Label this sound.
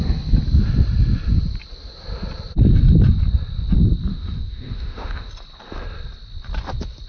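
wind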